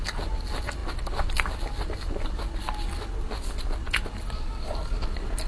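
Close-up eating sounds: chewing a mouthful of cream cake, with sharp clicks scattered throughout over a steady low hum.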